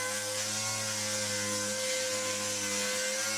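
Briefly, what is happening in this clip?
Pneumatic dual-action sander running steadily with a 40-grit disc, scuffing a fibreglass boat deck to prep it for bonding: a steady whine over a hiss.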